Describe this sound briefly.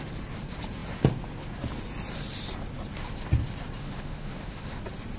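Waist-bag nylon webbing strap and plastic buckle being handled.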